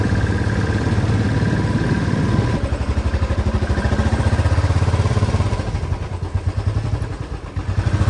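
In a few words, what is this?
motorcycle engine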